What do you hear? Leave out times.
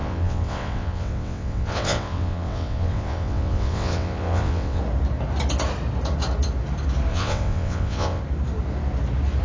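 Small metal wrench ticking and clicking on the bolts of a steel switchgear cover panel as they are undone, in irregular clicks with a couple of sharper knocks early on. A steady low hum runs underneath.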